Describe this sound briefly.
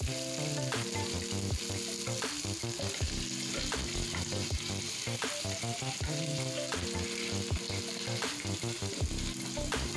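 Freshly rinsed rice hitting hot oil in an enamel pot.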